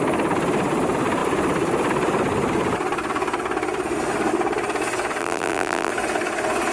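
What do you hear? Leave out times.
Helicopter running close by: a steady rush of rotor and engine noise. The sound changes abruptly a few times as the footage cuts between shots.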